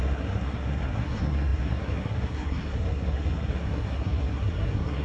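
Steady low rumble of a vehicle heard from inside the car's cabin, with a faint even hum underneath.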